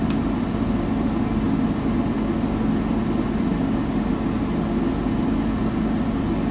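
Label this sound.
wood stove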